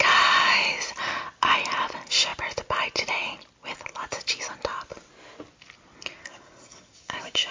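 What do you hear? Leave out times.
A woman whispering close to the microphone, mixed with chewing and wet mouth sounds from eating cheesy shepherd's pie.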